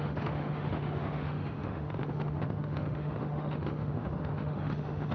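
Motorboat engine running at speed with a steady low pitch, and wind buffeting the microphone.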